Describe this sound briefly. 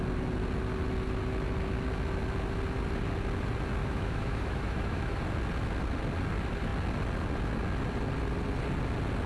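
Kawasaki Z900 inline-four engine pulling at highway speed in top gear.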